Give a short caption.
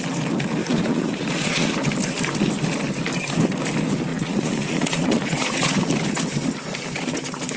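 Intense ACV mountain bike rolling fast down a rocky dirt singletrack: steady crunch and rumble of the tyres on loose dirt and stones, with frequent clicks and rattles from the bike as it takes the bumps.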